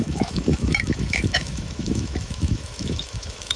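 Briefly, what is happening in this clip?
A steel ladle stirring and scraping masala in a metal kadhai, with irregular clicks and a few ringing clinks of the ladle against the pan.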